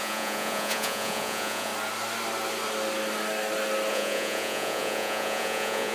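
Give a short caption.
Echo backpack leaf blower's two-stroke engine running at a steady speed.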